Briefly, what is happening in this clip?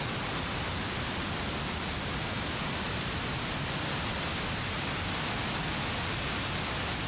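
Heavy rain falling steadily, an even, unbroken hiss of drops.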